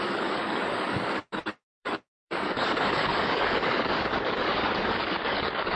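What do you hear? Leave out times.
Steady background hiss from an open microphone on a video call, with no other sound.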